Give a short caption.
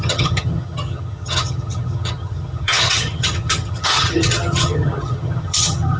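Light handling noise: scattered small clicks and rustles, over a steady low hum.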